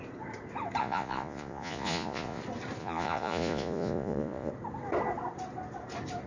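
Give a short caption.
Chickens clucking softly in short, scattered calls.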